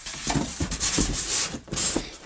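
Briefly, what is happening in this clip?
Plastic wrapping crinkling and cardboard box rubbing and knocking as an air fryer in a plastic bag is lifted out of its packaging.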